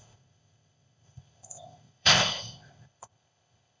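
A person's breath exhaled close to the microphone, starting suddenly about two seconds in and fading over half a second, followed by a single short click.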